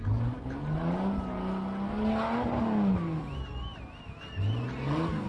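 An off-road 4x4's engine revving up and holding, then dropping back, and revving up again near the end. A wavering high-pitched squeal comes through briefly about three and a half seconds in.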